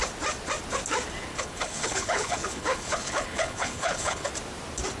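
A stamping sponge rubbed over glossy white paper in quick short strokes while blending ink, making a faint run of small squeaky scuffs, several a second.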